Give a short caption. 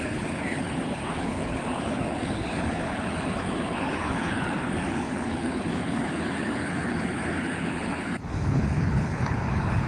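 Dash 8 Q400 turboprop at takeoff power, a steady propeller-and-engine drone as it rolls and climbs away.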